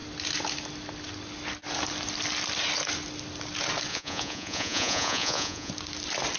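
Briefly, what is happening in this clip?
Rubber-gloved hand slapping and squishing a wet, sticky mess.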